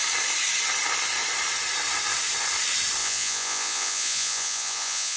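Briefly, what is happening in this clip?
Plasma cutter cutting through steel.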